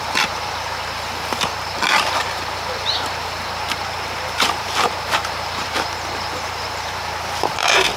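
Hoes striking and scraping through lumpy, stony garden soil: irregular chopping thuds a second or more apart, the loudest about two seconds in.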